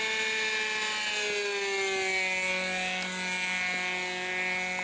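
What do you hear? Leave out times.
Radio-controlled model floatplane's motor and propeller running in flight, the pitch slowly rising and falling as it flies about.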